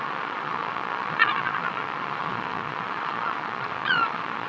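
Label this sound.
birds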